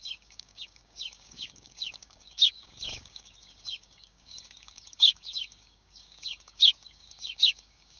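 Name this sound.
birds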